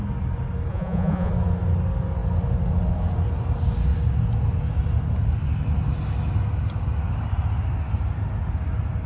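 A steady low engine drone from some distance, its pitch holding, with a few faint clicks of handling.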